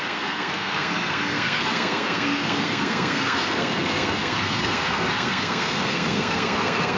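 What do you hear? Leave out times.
Twin-engine Airbus A330 jet engines spooling up to takeoff thrust.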